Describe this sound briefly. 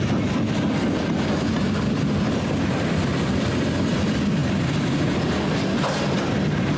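Lumber-loaded centerbeam flatcars of a freight train rolling past: a loud, steady rumble of steel wheels on the rails.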